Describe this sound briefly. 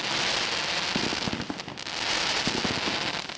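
Geisha 1534 Barracuda 10-shot firework cake firing.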